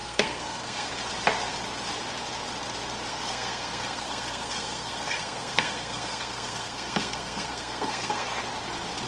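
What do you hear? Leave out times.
Fried rice with vegetables sizzling steadily in a nonstick skillet while it is stirred with a wooden spatula, with a handful of sharp knocks of the spatula against the pan.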